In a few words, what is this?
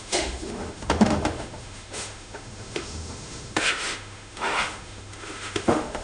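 pot stirring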